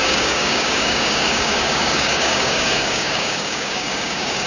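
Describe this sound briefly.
Diesel engines running in a tugboat's engine room.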